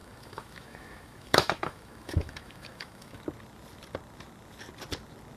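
Small screwdriver and fingers prying at the plastic retaining clip and bushing on a Ricoh copier developer unit's shaft end: scattered sharp clicks and taps, with a cluster of clicks a little under one and a half seconds in and a duller knock about half a second later.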